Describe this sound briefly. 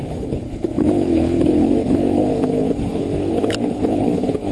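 Dirt bike engine revving up and down under hard throttle on a rough trail, heard from the rider's helmet.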